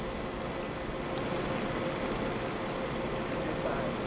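Steady, fairly quiet background noise with a faint steady hum running through it; no distinct event stands out.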